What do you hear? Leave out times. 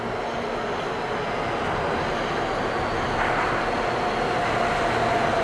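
New York City subway train pulling into the station, its rumble and rail noise growing steadily louder, with a steady whine coming in over it.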